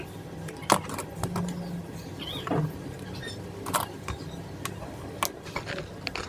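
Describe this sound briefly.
Scattered light clicks and taps of a steel tape measure being handled and laid down on a plywood saw station.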